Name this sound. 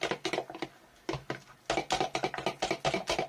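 spoon stirring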